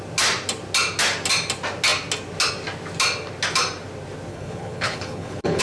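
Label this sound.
hammer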